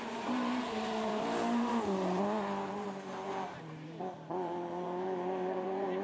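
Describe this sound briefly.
Lada rally car engines revving hard on a stage.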